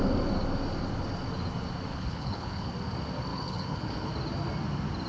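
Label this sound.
cricket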